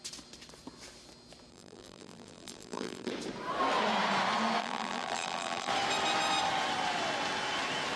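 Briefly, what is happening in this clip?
Tennis ball struck by rackets in a rally.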